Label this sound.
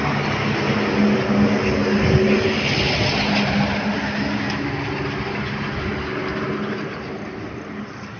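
vehicle engine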